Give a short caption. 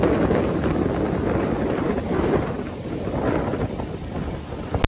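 Strong gusting wind buffeting the microphone over the rush of heavy storm surf breaking on the shore.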